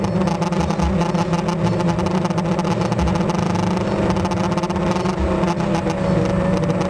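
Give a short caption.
Quadcopter's electric motors and propellers whining in flight, picked up by the camera on the craft: several steady tones that drift up and down in pitch as the throttle changes, over a rush of air.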